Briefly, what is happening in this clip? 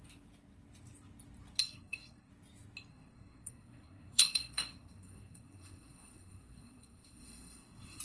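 Close-up eating sounds.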